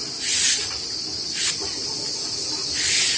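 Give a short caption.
Insect chorus, likely cicadas or crickets.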